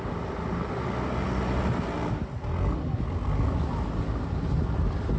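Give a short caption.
An engine running under wind noise on the microphone.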